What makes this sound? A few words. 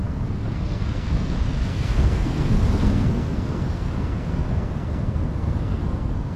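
ocean waves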